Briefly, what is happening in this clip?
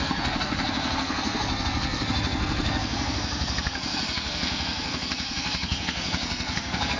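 A home-built circular saw bench, belt-driven by a stationary diesel engine, ripping a mahogany log lengthwise. The engine runs steadily under load while the blade cuts through the wood.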